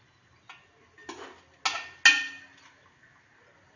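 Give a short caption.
A steel spoon scrapes and clinks against the inside of an aluminium pressure cooker while stirring frying onions and masala, in irregular strikes with a short metallic ring.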